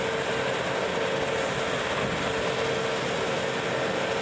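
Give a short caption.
Claas combine harvester running at work alongside a tractor, unloading grain into the tractor's trailer as it cuts: a loud, steady mechanical drone with a constant whine.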